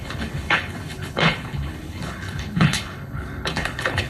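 A deck of tarot cards being shuffled by hand: soft rustling of the cards with a few sharp clacks as the cards are knocked together, the loudest about a third of the way in.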